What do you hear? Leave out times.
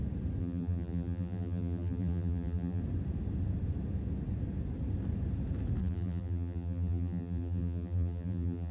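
Steady cabin roar of an Airbus A320-214 in flight, from its CFM56 turbofan engines and the airflow over the fuselage, heard inside the cabin beside the wing.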